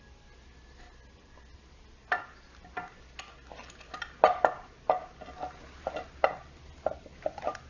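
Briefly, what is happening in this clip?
Irregular light metallic clicks and clinks of the Honda Grom's clutch cover and its bolts being handled and fitted against the engine case.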